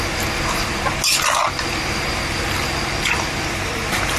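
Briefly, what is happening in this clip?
A metal spatula scraping and stirring raw chicken pieces with spices in a large black wok.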